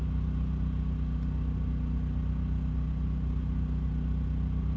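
Small petrol generator running steadily, an unchanging engine hum.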